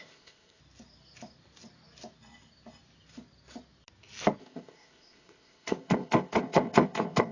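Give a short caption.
Cleaver knocking on a thick round wooden chopping block.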